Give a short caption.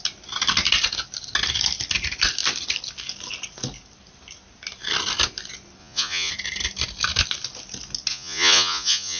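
Dry, hard glam soap being cut and crunched, crisp crackling that comes in repeated bursts with short pauses between.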